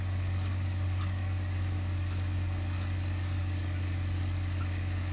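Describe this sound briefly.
Diesel engine of a motor scraper (earthmover) running at steady revs as the machine drives along: a constant low drone that does not rise or fall.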